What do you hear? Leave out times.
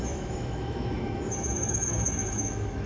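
Sydney Trains electric suburban train running on the rails, with a steady rumble and thin high wheel squeal.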